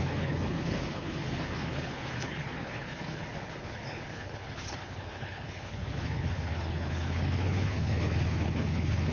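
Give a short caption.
Engine of a small utility vehicle running as it drives along, a steady low hum.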